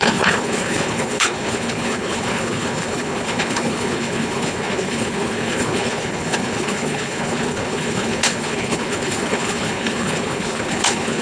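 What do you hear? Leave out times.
Plastic parts of a radio-controlled model truck being handled and taken apart by hand.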